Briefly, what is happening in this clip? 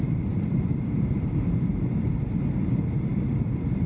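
Steady cabin noise inside a Boeing 737-800 on approach with flaps extended: a low, even rumble of airflow and its CFM56 engines, with a faint high whine.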